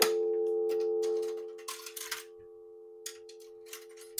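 Payphone handset lifted off its hook with a click, then the steady two-note North American dial tone from the earpiece. The tone is loud for about the first second and a half, then drops well down and keeps going under scattered clicks and rattles of handling. On this dial-tone-first payphone the tone comes before any coin is deposited.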